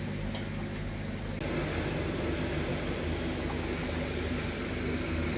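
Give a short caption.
Aquarium power filter running with a steady low hum while its air intake sends bubbles through the water.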